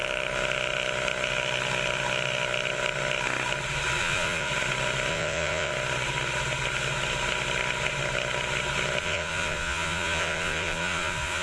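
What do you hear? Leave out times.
Biplane's engine running steadily at cruise power in flight, heard from a wing-mounted camera with the rush of the slipstream over the microphone. The pitch holds even throughout.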